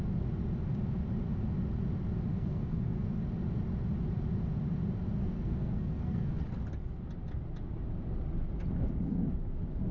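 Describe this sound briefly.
Cockpit noise of a Falcon 900C business jet landing: a steady rush of air and engine noise over the threshold.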